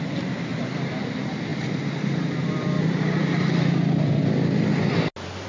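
A motor vehicle's engine running close by over outdoor traffic noise, growing louder from about two seconds in. It cuts off abruptly near the end, leaving a steady hiss.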